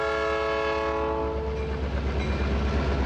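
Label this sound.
diesel locomotive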